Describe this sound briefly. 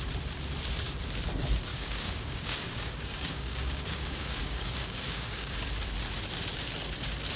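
Heavy rain pelting the windshield and roof of a moving car, heard from inside the cabin, over the steady low rumble of the car on the wet road.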